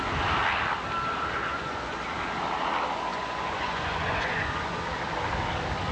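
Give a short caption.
Steady aircraft engine noise on an airfield, with people's voices in the background.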